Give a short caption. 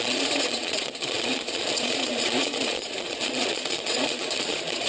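Cuisinart blender motor running with a pair of sunglasses in its glass jar, pretty loud, the frames clattering and knocking against the blades and jar. The motor's pitch wobbles up and down as the load shifts.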